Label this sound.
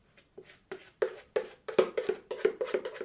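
mixing bowl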